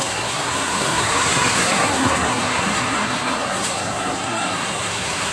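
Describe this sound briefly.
Steady outdoor background noise with a low rumble, and no distinct sound from the monkey.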